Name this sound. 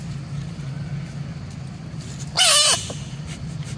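monkey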